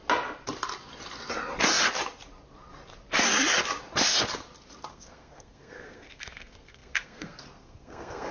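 A handful of short, scratchy scrapes and rustles, the loudest about three and a half and four and a half seconds in, as a match is struck on its matchbox and flares alight.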